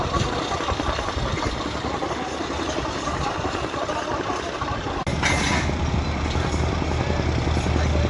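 Construction-site noise with a heavy engine running steadily; after an abrupt change about five and a half seconds in, its low, even hum grows stronger.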